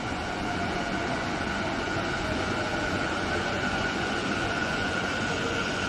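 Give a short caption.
Taichung MRT Green Line metro train pulling into a station and slowing.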